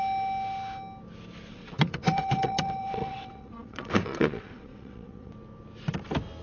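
A car's dashboard chime sounds twice, each a steady tone about a second and a half long, as the engine is switched off with the push-button START/STOP switch. Sharp clicks come with the button presses, and more clicks follow from the gear selector.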